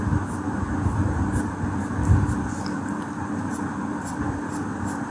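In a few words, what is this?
marker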